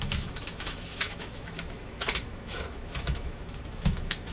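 Glossy trading cards handled and shuffled, with a card slid into a clear plastic sleeve: an irregular run of light clicks and scuffs, a little louder near the end.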